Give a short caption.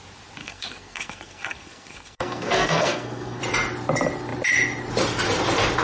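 Thick smoothie being poured and scraped from a blender jar into a glass mason jar, with repeated clinks and knocks against the glass over a low steady hum.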